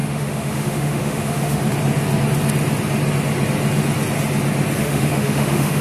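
Steady low drone of the passenger ship KM Lawit's engines, heard on deck under a constant rushing hiss.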